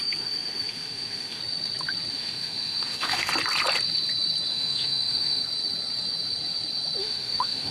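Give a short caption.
Steady, high-pitched chirring of crickets with no break.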